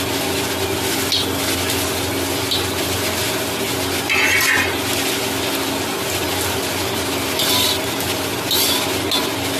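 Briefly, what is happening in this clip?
Metal clinks and scrapes of a steel plate and a slotted steel spatula against an iron kadhai, with a brief sizzle as whole spices and cumin go into hot mustard oil.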